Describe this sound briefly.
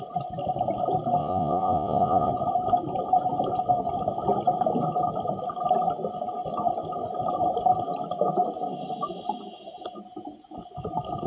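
A scuba diver breathing underwater through an Apeks XTX-50 regulator.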